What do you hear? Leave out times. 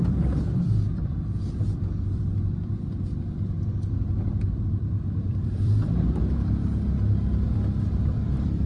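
4x4 SUV engine running steadily under load while driving through deep mud, heard from inside the cabin, with now and then a short knock of mud thrown against the windscreen and body.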